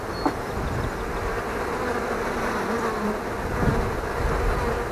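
Honeybees buzzing steadily over an open hive, with one short click about half a second in.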